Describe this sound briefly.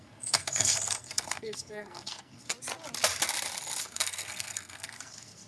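Skateboards rolling over rough concrete paving, with sharp clacks and clatters from the boards and their trucks and a few brief high squeaks.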